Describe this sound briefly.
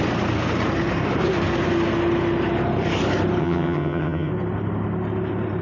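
Farm tractor's diesel engine running steadily under load while it pulls a trailer heaped with harvested wheat, heard up close from the tractor.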